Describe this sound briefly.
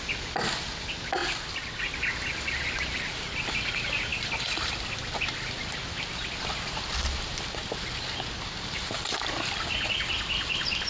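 Wooden knocks and water splashes as a long pole is driven into the pond bed and worked against a log raft.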